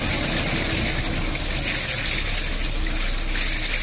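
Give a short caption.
Steady rushing and splashing of water.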